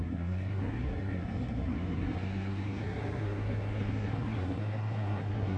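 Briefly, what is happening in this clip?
Snowmobile engine running at a steady speed while riding over packed snow: an even low drone with a constant rushing noise over it.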